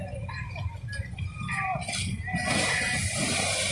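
A person coming off a water slide and splashing into the pool: a loud rush of water about two and a half seconds in, lasting under two seconds, over a steady low rumble.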